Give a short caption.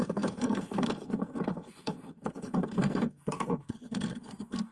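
Stiff paintbrush bristles scrubbing an alcohol-wetted circuit board, a rapid, dry scratching that runs in two long spells. Between the spells there are a few dull knocks, with a short silent gap.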